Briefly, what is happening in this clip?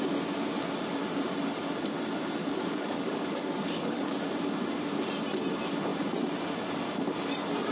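Indian Railways passenger train running on the track, heard from the coach doorway: a steady rumble of wheels on rail with clickety-clack over the rail joints.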